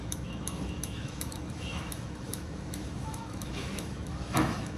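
A scraping blade working on a thick, fungus-infected toenail, with one short louder scrape about four and a half seconds in, over a steady fast ticking about three times a second.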